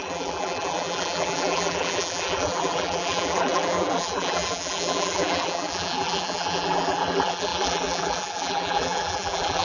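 Twin-engine business jet climbing away after takeoff: steady jet engine noise, with a thin steady whine coming in about halfway through.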